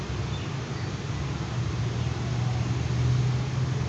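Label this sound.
traffic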